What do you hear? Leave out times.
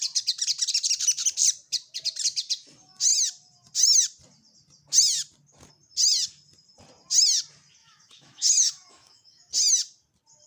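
Sunbird (sogok ontong) calling to challenge a rival.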